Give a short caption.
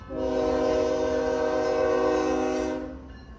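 GE ES44AC diesel locomotive's air horn sounding two long blasts for a grade crossing, a short gap between them.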